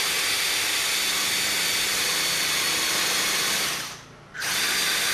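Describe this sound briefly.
Cordless drill boring dowel holes into a wooden rail through a self-centering doweling jig, its motor whining steadily. It runs in four spells.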